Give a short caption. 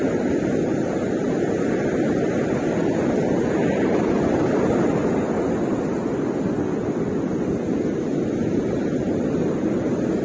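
Ocean surf breaking on a beach.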